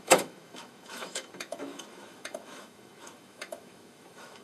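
A floppy disk pushed into the Amiga 1000's built-in 3.5-inch drive, seating with one sharp click about a third of a second in, followed by scattered light ticks.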